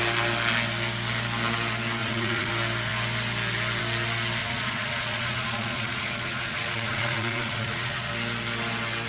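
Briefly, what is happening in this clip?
Small radio-controlled model helicopter running steadily as it hovers and sets down. A low rotor hum runs under a steady high-pitched whine.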